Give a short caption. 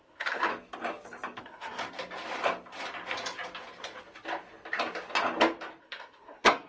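Hands working on the switched-off Güde GADH 200 jointer-planer's housing and parts: irregular knocks, rattles and scraping.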